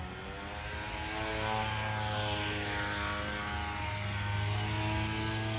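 A propeller airplane flying over, a steady engine drone whose pitch slides as it passes and which grows louder about one and a half seconds in.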